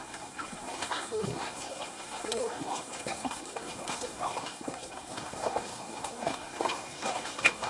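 Footsteps knocking irregularly on the wooden plank floor of a rope suspension walkway as people cross in single file, with other people's voices in the background.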